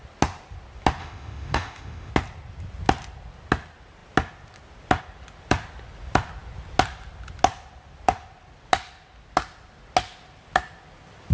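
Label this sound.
batoning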